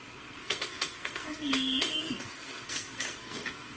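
Small metal hand tools clicking and tapping against the workbench as they are picked up and handled, in scattered light ticks, with a brief wordless vocal hum about one and a half seconds in.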